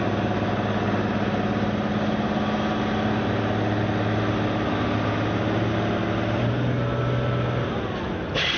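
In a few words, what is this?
tractor engine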